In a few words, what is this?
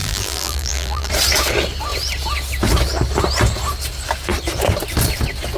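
bamboo handling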